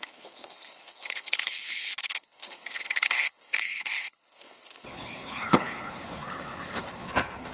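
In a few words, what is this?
cordless drill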